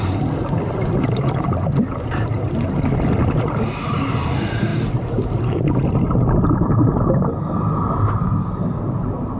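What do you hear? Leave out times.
Underwater sound on a scuba dive: a steady low rumble of water moving against the camera housing.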